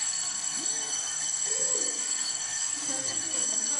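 A loud, steady high-pitched ringing with several overtones held at once. It starts abruptly just before and eases off just after, with faint low wavering sounds beneath it.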